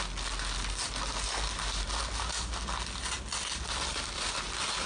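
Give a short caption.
White paper wrapping crinkling and crackling in irregular bursts as a small gift is unwrapped by hand.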